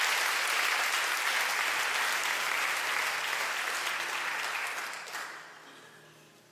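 Audience applauding a performer onto the stage, dense clapping that dies away about five seconds in.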